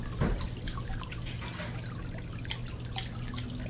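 Water dripping in irregular drops, a few each second, over a steady low hum.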